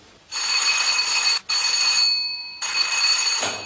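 Electric doorbell ringing in three bursts, the first two close together and the third after a short pause.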